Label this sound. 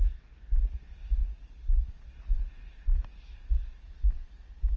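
bass pulse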